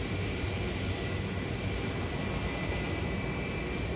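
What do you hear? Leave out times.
Airbus A330-200F freighter's jet engines running steadily as it taxis, a continuous rumble with high, thin whining tones over it.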